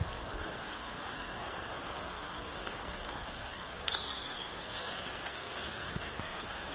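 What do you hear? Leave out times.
Crickets chirping in a steady, high-pitched chorus.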